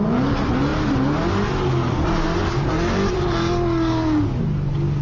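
Supercharged LS3 V8 of a Corvette C6, heard from inside the cabin, accelerating hard through second gear. The engine pitch climbs for about four seconds, with a brief dip about a second in, then falls back to a steady low note as the throttle is lifted near the end.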